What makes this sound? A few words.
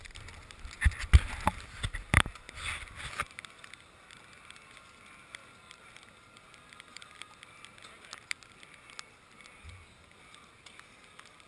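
skis on snow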